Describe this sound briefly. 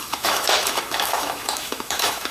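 A person chewing and crunching on fried french fries at the microphone, an irregular run of crisp crunches and mouth sounds.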